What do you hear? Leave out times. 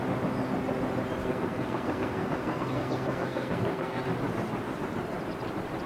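Class 52 steam locomotive 52 8154-8 and its train running in the distance, a steady rumble that slowly fades as the train moves away.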